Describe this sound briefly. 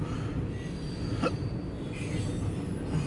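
CSX double-stack intermodal freight train rolling past close by: a steady rumble of wheels on rail, with occasional brief high-pitched wheel squeals and clanks.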